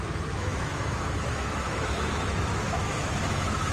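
Steady street traffic noise with a low engine rumble.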